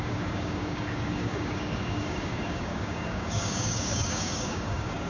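Automatic-loading CNC router machinery running with a steady, noisy mechanical din. About three and a half seconds in, a sharp hiss of air lasts about a second and cuts off suddenly.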